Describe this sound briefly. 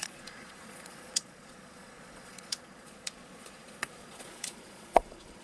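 River stones knocking and clacking: footsteps on loose pebbles and rocks being set onto a dry-stacked stone wall. Scattered sharp clicks.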